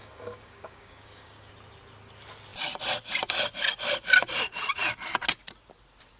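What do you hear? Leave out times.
A wooden club pounding a wooden stake into the ground.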